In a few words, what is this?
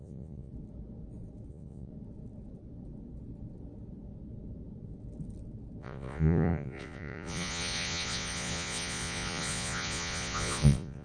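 water tap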